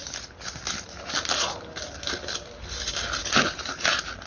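Paper burger wrapper crinkling and rustling as it is pulled open by hand: a string of quick, irregular, faint rustles.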